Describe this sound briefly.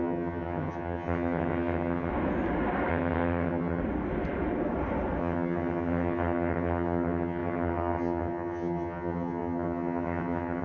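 Jet engines of a wide-body cargo plane running at high power: a loud, steady rumble with a held whining tone over it.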